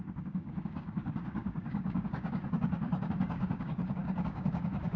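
Steam tank locomotive hauling a passenger train, working steadily with rapid, even exhaust beats.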